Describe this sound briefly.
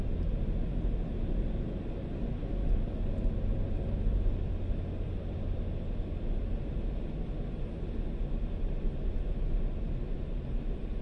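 A car driving at speed, heard from inside the cabin: a steady low rumble of engine and tyres on the road.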